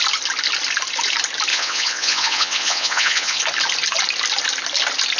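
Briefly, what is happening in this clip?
Water trickling and splashing steadily into a garden fish pond, a dense even patter of small splashes.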